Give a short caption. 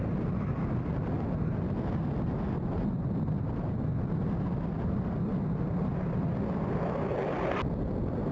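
F-16 fighter jet engine.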